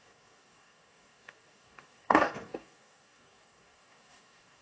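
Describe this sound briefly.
Cardboard gift box being opened by hand.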